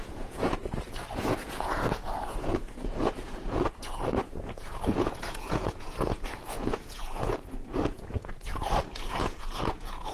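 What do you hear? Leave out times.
Close-miked crunching and chewing of compressed coloured shaved ice, a dense run of crisp crackling crunches as pieces are bitten off the block and chewed.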